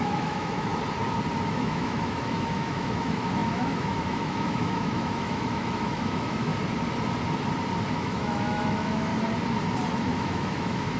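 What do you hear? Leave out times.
Onboard ride noise of a 2006 AnsaldoBreda P2550 light rail car running at steady speed: a constant rumble of wheels on rail, with a steady high whine on top.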